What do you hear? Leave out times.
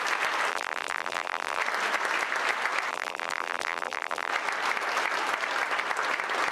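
Audience applauding steadily.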